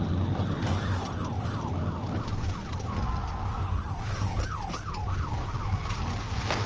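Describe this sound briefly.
Police patrol car siren sounding in a fast, rapidly rising-and-falling yelp over the cruiser's engine and road noise at high speed.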